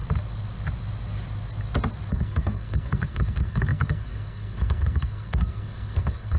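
Computer keyboard keys clicking in irregular runs of keystrokes as text is typed, with one sharper keystroke near the end, over a steady low hum.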